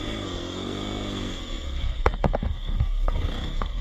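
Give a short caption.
Dirt bike engine revving up and down again and again on a rough off-road climb.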